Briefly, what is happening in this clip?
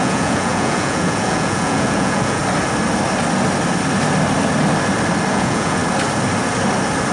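Palm kernel oil mill machinery running: a steady, dense mechanical noise with a few constant whining tones.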